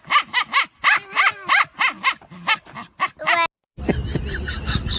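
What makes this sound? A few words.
dog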